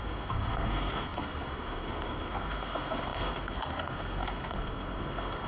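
Four-wheel-drive vehicle driving over a rough, rutted dirt track, heard from inside the cab: a steady low engine rumble with scattered knocks as it jolts over the ground.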